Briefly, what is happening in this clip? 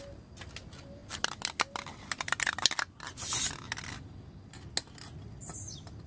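Aerosol spray-paint can hissing as it paints a truck wheel.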